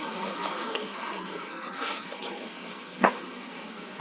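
Low, steady hiss of a poor microphone's room tone, with one short click a little over three seconds in.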